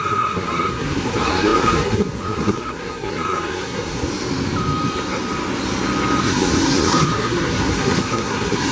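Aircraft tow tractor's warning beeper sounding in repeated high beeps at an uneven pace, over the low rumble of its engine, as it tows a Boeing 767 freighter.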